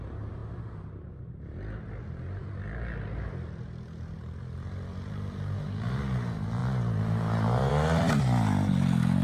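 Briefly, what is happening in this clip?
Small four-stroke pit bike engines revving up and down under load on a dirt hill climb.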